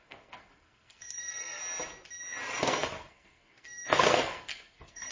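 Cordless drill/driver running in several short bursts with a high motor whine while driving a screw into the underside of a mini-split indoor unit, with two louder noisy bursts about two and a half and four seconds in, the second the loudest.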